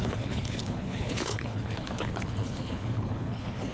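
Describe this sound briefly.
Keys jangling and fishing gear rattling in hand while walking.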